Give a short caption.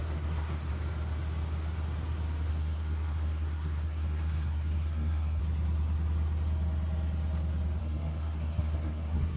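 1969 Chevrolet Camaro SS's 396 big-block V8 idling steadily.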